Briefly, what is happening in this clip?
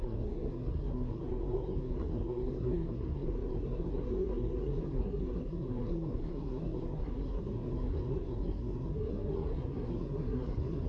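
SEAT Leon Cupra ST 280's turbocharged 2.0-litre four-cylinder engine, heard inside the cabin under hard acceleration.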